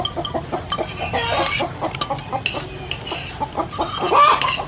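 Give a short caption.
Chickens clucking in short repeated calls.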